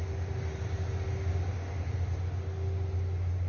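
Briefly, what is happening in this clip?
Diesel train engine running steadily at a station, giving a loud, even low hum with a fainter higher tone above it.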